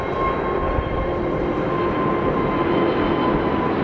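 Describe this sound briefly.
Airbus A380's four jet engines at take-off thrust.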